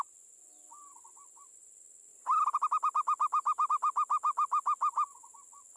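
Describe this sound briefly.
Zebra dove (perkutut) calling.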